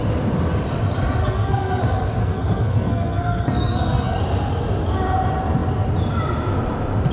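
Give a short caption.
Basketball game in a large gym: a basketball bouncing on the court over steady crowd chatter.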